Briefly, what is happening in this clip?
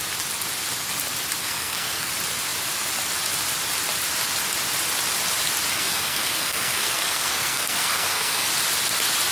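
Steady rain mixed with a fireplace fire: an even hiss of rainfall with scattered sharp crackles.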